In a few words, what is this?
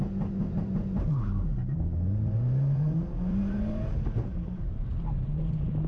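car engine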